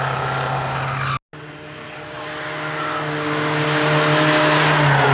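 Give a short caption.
BMW E46 rally car's engine being driven hard, revs rising and falling through gear changes, with some tyre squeal. It comes in several short passes, each cut off suddenly.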